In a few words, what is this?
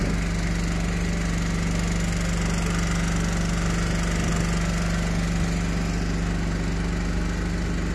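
engine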